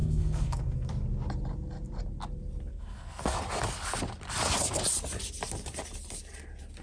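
Paper poster rustling and scraping as it is handled and folded, in scattered brushes that bunch into a busier run of rustling about halfway through.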